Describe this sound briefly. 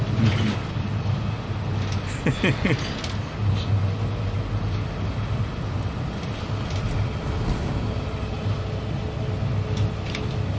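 Single-decker bus at a stop.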